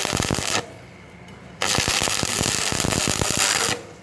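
Stick welding arc crackling as the coated electrode burns against steel angle iron, in two bursts: a short one that stops about half a second in, then after a pause another of about two seconds.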